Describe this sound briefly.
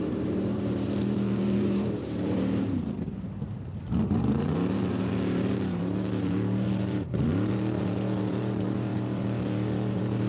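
Chevy pickup mud racing truck's engine running hard through the mud.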